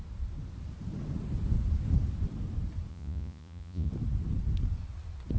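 Wind buffeting an outdoor microphone: an uneven low rumble that rises and falls in gusts.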